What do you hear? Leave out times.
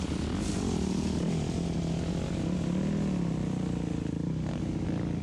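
Dirt bike engine running under the rider, revved up and down as the bike is ridden.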